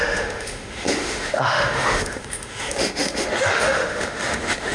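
A man's heavy, wheezy breathing: two loud breaths about two seconds apart, with a light click about a second in.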